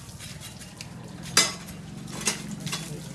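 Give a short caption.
Knife work on a wild boar carcass: sharp metallic clinks and knocks.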